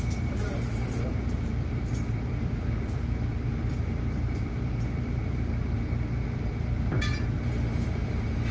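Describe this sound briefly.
A steady low mechanical hum fills the room. Over it come a few sharp metal clinks from cable-machine handles, chain and clips being handled.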